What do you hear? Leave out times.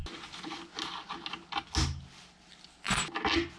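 Small metal parts clinking, scraping and rubbing as the spindle nuts and pulley parts of a mini lathe headstock are turned and lifted off by hand, in scattered short clicks.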